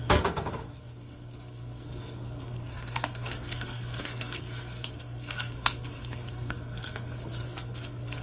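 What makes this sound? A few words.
water tap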